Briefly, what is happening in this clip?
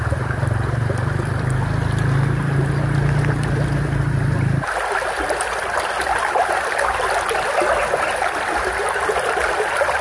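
Shallow creek water running and trickling over stones.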